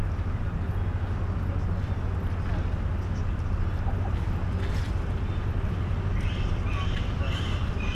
Mülheim, Cologne, Germany - pedestrian bridge, evening ambience, parakeets
Köln, Mülheim, pedestrian bridge at the harbour, parakeets (Psittacula krameri) in the trees, quite common in Cologne. Pedestrians, bikers, a ship passing by
(Sony PCM D50, Primo EM172)
30 August 2016, 20:05